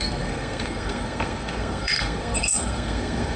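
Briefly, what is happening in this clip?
Light metallic clinks of the angle grinder's flange nut, pin spanner and grinding disc being handled and set down.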